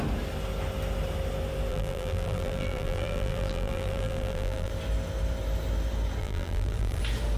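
Steady low rumble with a faint constant hum, room noise with no clear single source. A short swish about a second before the end.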